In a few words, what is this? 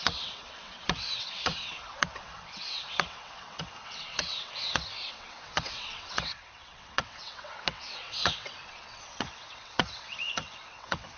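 hatchet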